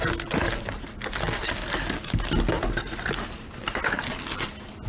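Clear plastic shrink-wrap crinkling and tearing as it is stripped off a trading card box, with light cardboard rustles and taps as the box is opened.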